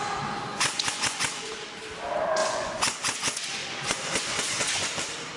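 Airsoft rifle (a custom baby M4) firing rapid single shots as sharp cracks: a quick run of about five shots about half a second in, then a longer run from about two and a half seconds in.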